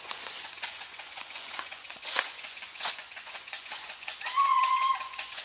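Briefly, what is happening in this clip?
Rustling and scattered light clicks from someone moving with the camera through a leafy backyard.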